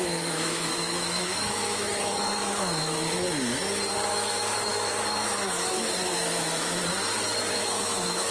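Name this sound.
vacuum cleaner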